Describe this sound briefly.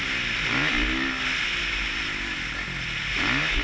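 Honda 450 motocross bike's four-stroke single-cylinder engine revving up and falling back over and over as the rider accelerates, shifts and rolls off through the track sections.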